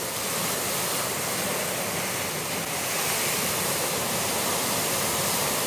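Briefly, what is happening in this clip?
Sea surf breaking and washing against a rocky shore.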